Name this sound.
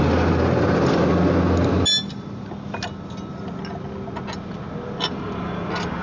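spanner and bolts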